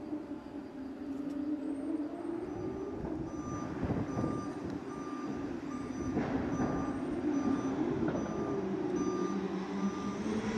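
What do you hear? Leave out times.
Recovery crane's diesel engine running under load, its pitch wandering up and down.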